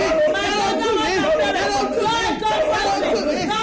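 Speech only: a woman praying aloud, fast and without pause, in words the transcript did not catch.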